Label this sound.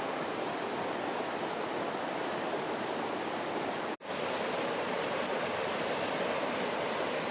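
running water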